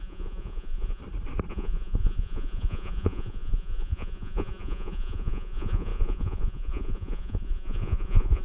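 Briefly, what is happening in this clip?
Mountain bike rolling fast down a dirt trail covered in leaf litter: a steady tyre rumble with constant rattling and knocking from the bike over bumps, and wind on the microphone.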